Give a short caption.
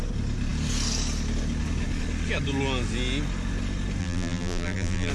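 Turbocharged Volkswagen Gol's engine heard from inside the cabin while driving, a steady drone whose pitch falls and rises a few times as the car slows and picks up speed.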